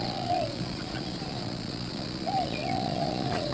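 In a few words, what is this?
dove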